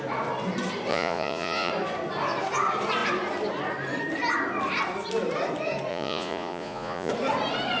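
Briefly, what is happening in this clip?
Children playing and shouting as they run around a large hall, high voices and cries over steady background chatter, with the hall's echo.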